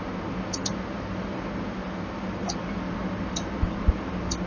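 Computer mouse clicks over a steady faint hiss: a quick double click about a second in, then single clicks roughly a second apart.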